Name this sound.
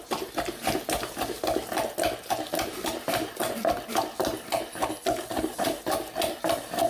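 mortar and pestle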